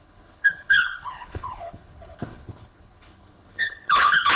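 Young Belgian Malinois puppy whimpering and yelping in high, sliding cries, with a loud burst of yelps about four seconds in.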